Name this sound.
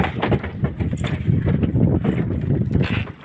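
handling noise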